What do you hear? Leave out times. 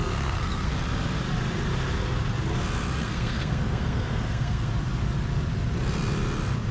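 Motor scooter engines running in slow, crowded street traffic, with a steady low rumble on the microphone and a background of people's voices.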